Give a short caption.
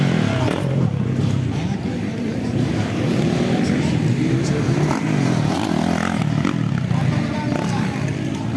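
Motocross dirt bike engines revving up and falling back again and again as the bikes race along the track and take the jumps, with a voice talking over them.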